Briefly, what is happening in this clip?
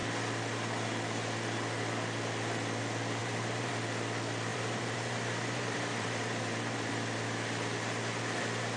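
Single-engine light aircraft's engine and propeller droning steadily, heard from inside the cabin, with a low hum that holds one pitch throughout.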